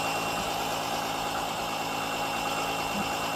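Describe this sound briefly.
Small electric oil-suction pump running steadily with a constant high whine, pulling through a hose down the dipstick tube. It is drawing mostly air rather than oil, as leaks in the suction pipe stop it pulling a proper vacuum.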